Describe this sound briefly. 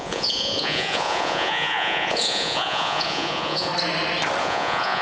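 Jai alai pelota striking the fronton wall and cestas.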